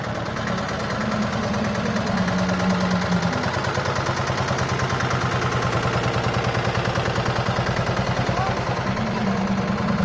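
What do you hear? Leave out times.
An old tractor's engine running as it tows a flower float along the street.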